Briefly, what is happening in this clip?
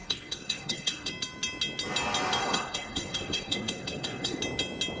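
Level-crossing bell ringing in quick, even strokes as a CN freight approaches. The lead EMD SD70M-2 locomotive's air horn sounds long, long, short, long, the standard grade-crossing signal, each blast louder as it nears.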